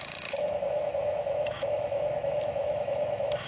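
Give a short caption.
Huina RC toy excavator's electric gear motors whirring in a steady whine that stops and restarts in short gaps.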